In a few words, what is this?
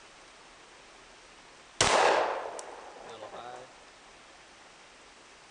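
pistol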